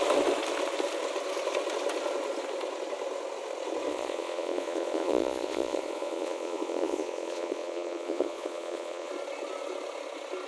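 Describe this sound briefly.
JCB backhoe loader's diesel engine running as its front loader bucket scoops up broken stone slabs.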